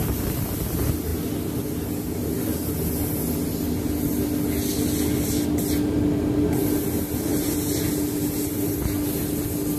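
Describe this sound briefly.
Holztek PRO-R4F four-head CNC nesting machine running: a loud, steady machine drone with a steady tone over a broad hiss.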